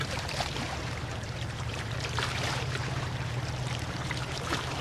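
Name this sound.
ship engine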